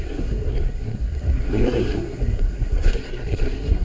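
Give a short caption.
Downhill mountain bike running fast down a gravel trail.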